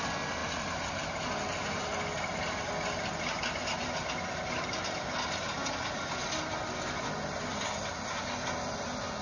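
Gleaner F2 combine running steadily under load while harvesting corn, a continuous heavy engine and machinery drone.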